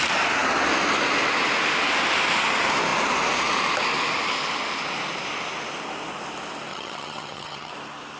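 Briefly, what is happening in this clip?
A vehicle passing on the road.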